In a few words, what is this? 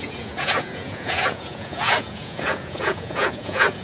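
knife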